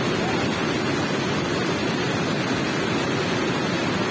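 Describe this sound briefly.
Steady, unbroken rush of flowing water in a cave, low and even, with no separate drips or splashes.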